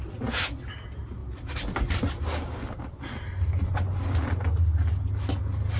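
Upholstery cover scraping and rubbing as it is stretched and smoothed by hand over a golf cart seat cushion, in several short rubs and creaks. A low steady rumble comes in about halfway through.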